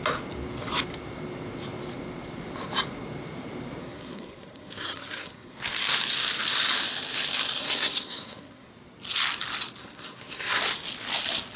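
Plastic cling wrap crinkling and rustling in handled bursts over a metal pan of shaped dough rolls. A few soft taps come first.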